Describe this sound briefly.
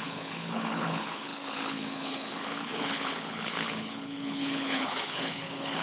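Large electric radio-controlled helicopter (Logo 800) flying 3D aerobatics: a steady high whine runs under rotor-blade noise that swells and fades repeatedly as the helicopter flips and changes pitch.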